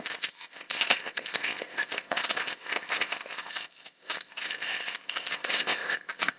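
Clear plastic zip-lock bag crinkling and rustling in the hands as it is pulled open, in a dense run of irregular crackles that stops about a second before the end.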